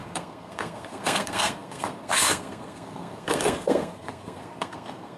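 Small cardboard lipstick box being handled and opened: several short papery rustles and scrapes, the loudest about two seconds in.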